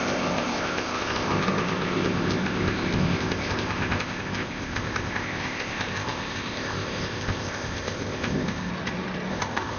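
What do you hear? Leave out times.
Hornby 00 gauge LNER Q6 model locomotive running past with a rake of wagons: a steady motor hum and rolling wheel noise on the track, with occasional faint clicks.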